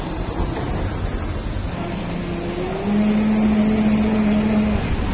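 Outdoor street ambience with a steady high hiss and the low running of a motor vehicle's engine. About two seconds in, the engine hum grows louder, rises a little in pitch and holds for about two seconds before fading.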